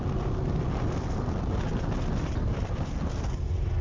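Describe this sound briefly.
Motorcycle at highway speed heard from a helmet-mounted microphone.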